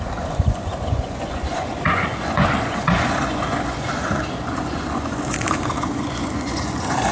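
Skateboard rolling on asphalt with a low steady rumble, and a handful of sharp clacks, mostly between one and a half and three seconds in.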